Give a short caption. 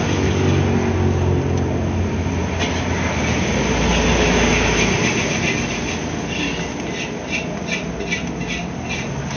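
A loud steady low mechanical rumble.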